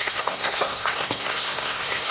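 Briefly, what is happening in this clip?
Thin potato slices deep-frying in hot oil: a loud, dense, steady sizzle and crackle of oil bubbling around the fresh slices.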